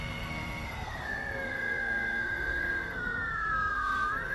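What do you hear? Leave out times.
Brushless electric motor and propeller of a Bixler 2 model plane, heard from a camera on board.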